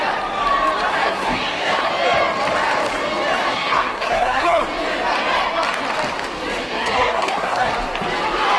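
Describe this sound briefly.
Arena crowd during a kickboxing bout: many overlapping voices shouting and cheering, none of it clear speech. A few sharp thuds are heard as blows land.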